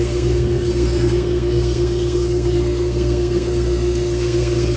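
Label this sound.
drill press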